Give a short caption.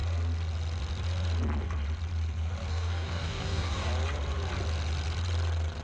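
Demolition derby car's engine running loud from on board, revving up and falling back again and again as the car drives around the arena, with a heavy low drone throughout and a few short knocks.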